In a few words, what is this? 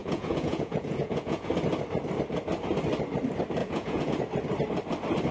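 train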